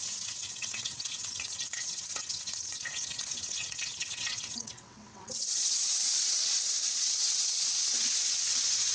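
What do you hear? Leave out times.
Cumin seeds sizzling and crackling in hot oil in a frying pan.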